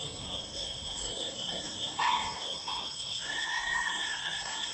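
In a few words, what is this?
insects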